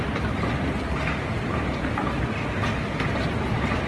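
Steady low rumble of airport terminal ambience while moving through the building, with a few faint clicks.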